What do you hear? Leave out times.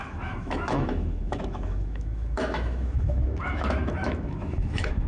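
A dog barking a few short times at irregular intervals, with light clicks and knocks in between.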